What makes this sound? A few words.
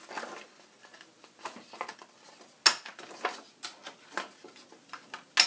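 corner punch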